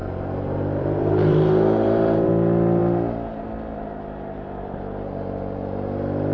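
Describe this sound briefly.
Zontes U1 125 single-cylinder engine through its stock exhaust, heard on board while riding.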